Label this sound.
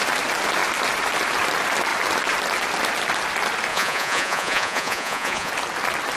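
applause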